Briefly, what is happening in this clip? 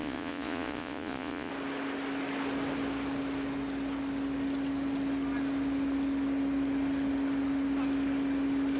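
Steady hum from the berthed car ferry Ise-maru's machinery, holding one unchanging pitch, over a haze of wind and water noise.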